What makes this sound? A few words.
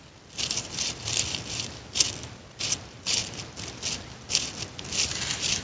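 rustling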